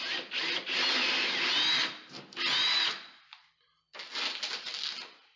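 Ryobi cordless drill with a quarter-inch bit boring a hole into drywall, in three bursts over the first three and a half seconds, its motor whine rising and falling in pitch. A shorter burst of noise follows about four seconds in.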